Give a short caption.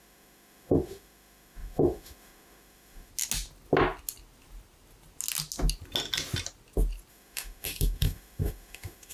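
LEGO bricks and Technic parts being handled and snapped together: irregular plastic clicks, snaps and short scraping rustles with brief pauses between them.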